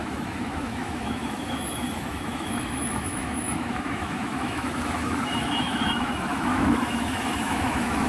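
Road traffic: vehicles running close by in a steady low rumble, which drops off suddenly near the end.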